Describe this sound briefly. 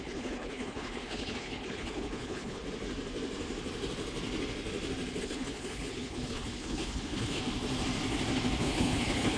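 Coaches of a passing train rolling by, wheels clicking over the rail joints.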